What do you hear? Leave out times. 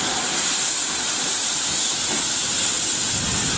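Steam hissing from the standing C11-class tank locomotive dressed as Thomas the Tank Engine, venting steam.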